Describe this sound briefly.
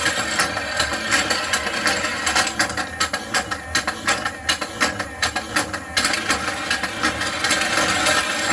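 Battery-powered puppy stair-climber racetrack toy running: its small motor whirs steadily as the moving stairs carry plastic dalmatian figures up. Rapid, irregular plastic clicks and clatter run through it.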